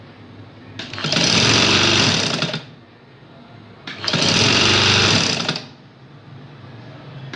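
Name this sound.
sewing machine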